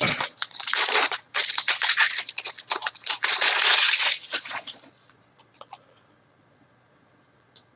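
The foil wrapper of a trading-card pack being torn open and crinkled by hand, stopping about four and a half seconds in; a few faint clicks of cards being handled follow.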